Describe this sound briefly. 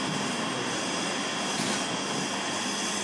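1991 Grumman FireCat fire engine idling in the station bay, a steady engine drone with a few short knocks.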